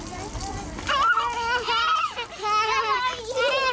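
A young child crying in high, wavering wails, starting about a second in, after hurting herself in a fall.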